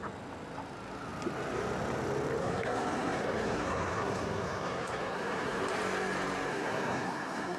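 A motor vehicle's engine running close by, growing louder after about a second and a half and then holding steady. A few sharp clicks sound over it, the loudest near the end.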